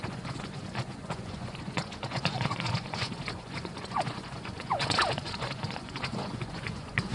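Wild turkeys pecking grain off the snow close by: irregular sharp taps and clicks, with a few short falling calls from the flock about three and a half to four and a half seconds in.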